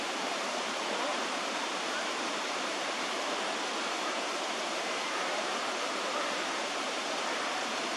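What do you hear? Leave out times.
Steady rush of running water, an even hiss with no breaks or distinct events.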